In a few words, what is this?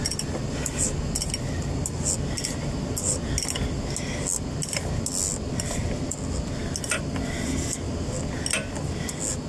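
ratchet wrench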